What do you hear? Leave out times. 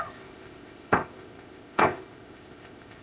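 Chicken tinola broth simmering and bubbling in a nonstick pan as it is stirred with a plastic spoon. A soft knock early.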